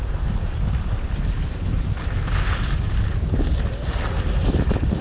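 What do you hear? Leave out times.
Wind buffeting the microphone of a body-worn action camera while riding fast down a groomed ski slope, a steady heavy rumble. Now and then the edges scrape briefly on the packed snow.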